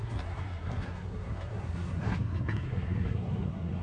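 A steady low mechanical hum, like a motor or engine running at a constant speed, with a few faint light knocks.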